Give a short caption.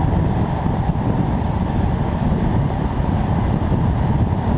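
A BMW M2 Competition driving on wet tarmac: a steady rush of tyre noise and wind buffeting the microphone.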